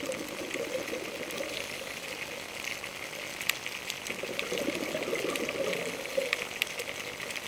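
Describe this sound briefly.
Underwater sound.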